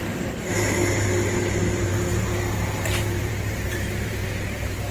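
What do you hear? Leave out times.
Hino 500 truck's diesel engine idling.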